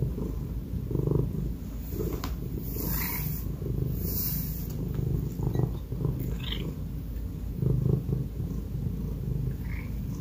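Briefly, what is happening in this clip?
Domestic cat purring steadily while being brushed.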